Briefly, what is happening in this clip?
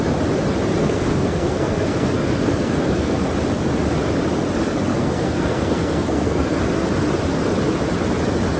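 A mountain stream rushing over rocks and a small cascade: a loud, steady rush of whitewater.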